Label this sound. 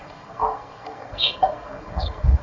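bird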